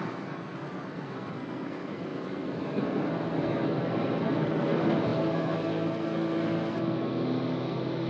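Motorcycle engines running at a steady speed, a steady drone that grows louder about two and a half seconds in.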